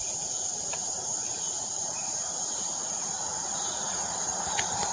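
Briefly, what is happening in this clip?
Insects buzzing in a steady high-pitched chorus, with a few soft low thumps in between.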